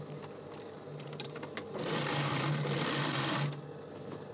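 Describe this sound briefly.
Sewing machine stitching through non-woven bag fabric in three short runs.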